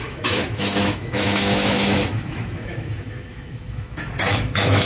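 Knocks and rustling of equipment being handled, with a short steady hum about a second in. Near the end a hissing, crackling burst begins as the stick-welding arc is struck on the shaft.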